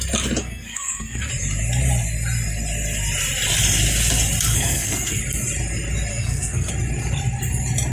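Car engine and road rumble heard from inside the cabin as the car drives along, a steady low drone that swells about a second in and then holds.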